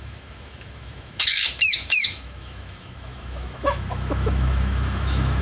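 Rose-ringed parakeet giving three loud, harsh screeching calls in quick succession, about one and a half seconds in. A low rumble follows near the end.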